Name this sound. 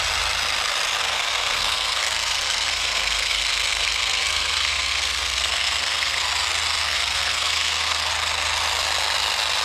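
grass shears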